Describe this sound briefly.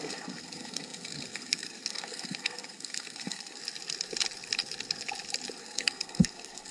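Underwater reef ambience: a steady hiss thick with small, irregular crackling clicks.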